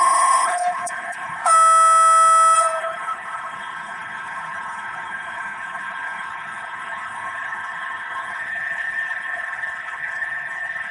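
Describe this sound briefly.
ESU sound decoder in a Liliput H0 Stadler KISS model train, playing two blasts of the electric train's horn through the model's small speaker.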